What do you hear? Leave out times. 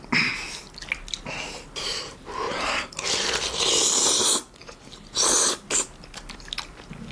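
Close-up eating sounds of noodle soup.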